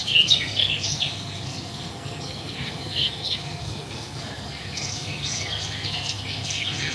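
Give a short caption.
Small birds chirping and singing.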